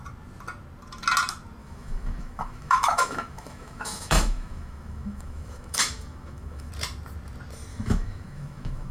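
Cardboard card boxes and packs being handled and opened by hand: a string of short rustles, scrapes and clicks, the two sharpest clicks near the middle.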